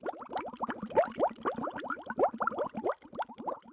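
Water bubbling: a dense, quick run of short rising plops that cuts off suddenly at the end.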